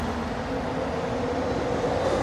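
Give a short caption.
Eerie, steady rumbling drone with long held, slightly wavering tones over a deep noisy roar, of the kind circulated as the mysterious 'strange sounds in the sky'.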